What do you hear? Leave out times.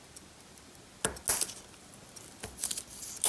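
Small metal hand tools clicking and scraping on watch parts during disassembly.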